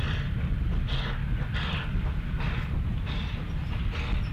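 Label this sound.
steam locomotive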